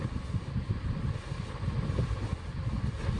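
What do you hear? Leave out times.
A loud low rumble whose level rises and falls unevenly throughout.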